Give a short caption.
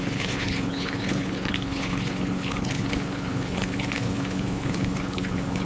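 Small electric motor of a miniature sieve machine running at a steady pitch, driving the wire-mesh screen back and forth through a crank wheel, with scattered rattling clicks of beans and sand on the mesh.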